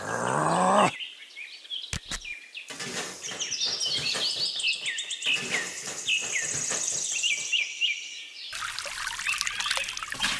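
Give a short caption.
Birds chirping throughout, over stretches of scraping and splashing as wet sand is pushed aside and water spills from a small plastic pond lifted out of its sand bed.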